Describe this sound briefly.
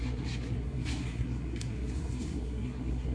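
A steady low mechanical hum throughout, with faint crinkles and scrapes as gloved hands trim raw chicken with a knife.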